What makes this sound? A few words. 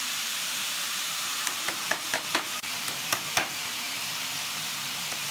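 jigsaw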